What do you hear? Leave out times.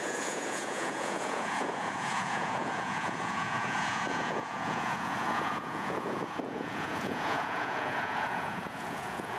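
Airbus A320 turbofan engines running as the airliners taxi.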